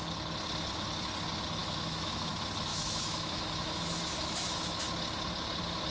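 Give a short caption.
Volvo D10A-245 diesel engine of a Volvo Olympian double-decker bus idling steadily.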